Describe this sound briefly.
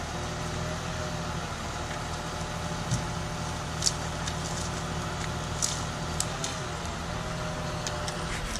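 Syn Trac tractor's engine running steadily while a trailer-mounted hydraulic forestry crane grabs and lifts logs, the engine note wavering slightly.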